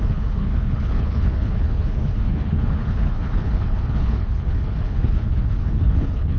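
Steady low rumble of wind buffeting the microphone, with road noise from a car driving.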